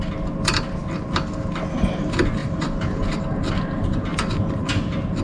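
Small 8 mm nut being turned off a bolt by hand, giving faint, irregular metallic clicks and ticks over a faint steady hum.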